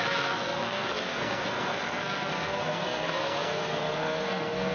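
A field of U-car class dirt-track stock cars racing around the oval, their engines blending into a steady drone. Several engine notes rise and fall as the cars go through the turns and down the straights.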